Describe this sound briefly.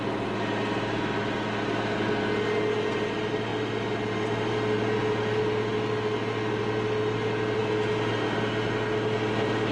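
International Harvester 3788 2+2 tractor's turbocharged DT-466 six-cylinder diesel running steadily under load while pulling a chisel plow, heard from inside the cab as an even drone.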